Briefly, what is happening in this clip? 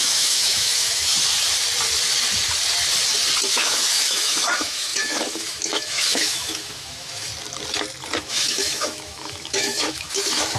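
Crab curry sizzling in a hot aluminium kadai as water is added to the fried masala.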